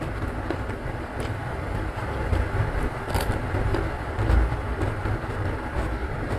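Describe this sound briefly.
Steady heavy rain with a rumbling sound, overlaid by occasional sharp clicks and crunches from eating by hand.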